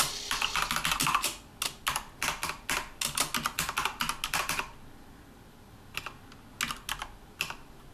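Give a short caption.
Typing on a computer keyboard.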